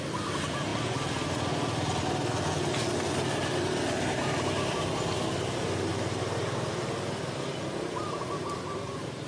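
A motor vehicle passing: a low engine and road noise that swells over the first three or four seconds, then slowly fades.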